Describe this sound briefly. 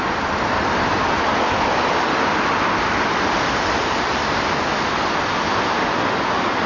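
Steady road and traffic noise from a car driving in dense city traffic.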